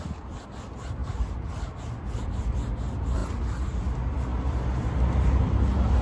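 Foam tyre-dressing applicator rubbing conditioner onto the rubber sidewall of a Continental off-road tyre, with short scrubbing strokes early on. A low rumble builds up through the second half.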